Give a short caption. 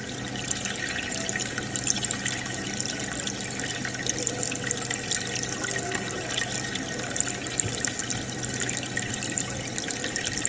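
Aquarium water bubbling and trickling steadily, with many small pops and drips from air bubbles and filter flow breaking the surface, and a low steady hum underneath.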